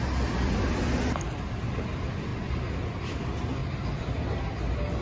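Steady city street traffic noise: a low rumble of passing vehicles, with a brief click about one and a half seconds in.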